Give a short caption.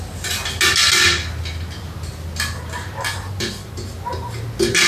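Fingers rubbing ink onto a brass trombone bell.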